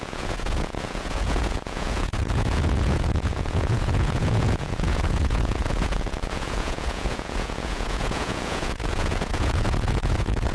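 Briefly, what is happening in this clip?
Loud, harsh crackling static from the audio of an analog FPV video-link recording, with a couple of brief dropouts.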